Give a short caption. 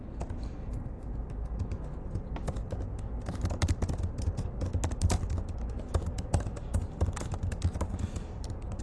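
Typing on a computer keyboard.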